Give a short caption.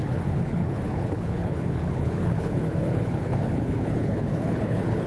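A steady low mechanical rumble that swells slightly.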